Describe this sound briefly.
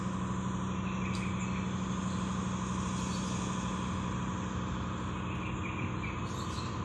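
Passenger train coaches rolling past as the train departs the station: a steady rumble of wheels on rail with a constant low hum.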